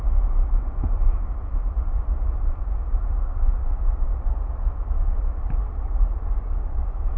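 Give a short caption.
Airbus A330-300 jet engines at takeoff power: a steady deep rumble with a broad hiss above it that slowly fades as the airliner rolls, lifts off and climbs away.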